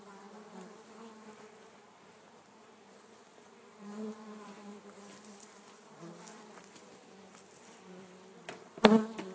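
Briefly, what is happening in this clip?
Mass of honeybees from a shipped bee package buzzing in a steady hum that swells and fades.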